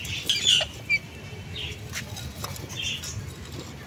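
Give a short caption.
Rose-ringed parakeets feeding at a bowl of seeds.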